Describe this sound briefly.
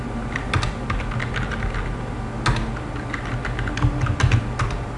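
Computer keyboard typing: keystrokes come in irregular clusters.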